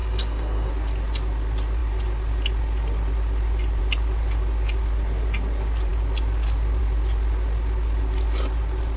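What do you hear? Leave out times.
Eating by hand from steel dishes: scattered soft, irregular clicks and smacks of chewing and fingers working the food, over a steady low hum.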